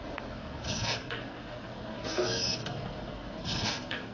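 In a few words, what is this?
servo motor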